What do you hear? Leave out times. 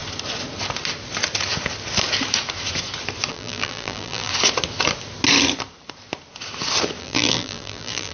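Close handling of a leather wallet: leather rubbing and flexing, and plastic cards sliding in and out of the card slots, with irregular rustles and scattered sharp clicks and taps.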